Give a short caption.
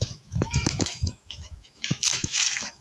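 Irregular scuffs, crunches and clicks of footsteps in sandals on a gritty concrete path, mixed with rustling and knocks from a handheld phone being carried while walking.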